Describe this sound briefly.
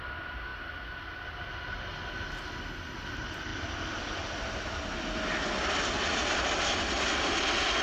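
Airbus A380-861 with four Engine Alliance GP7200 turbofans at takeoff thrust through the takeoff roll, lift-off and climb-out: dense jet noise with a steady whine.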